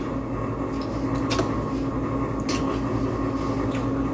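A few light taps of a knife on a plastic cutting board while meatballs are trimmed, over a steady mechanical hum.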